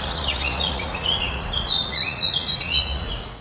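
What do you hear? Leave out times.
Many small birds chirping and singing over a faint outdoor background.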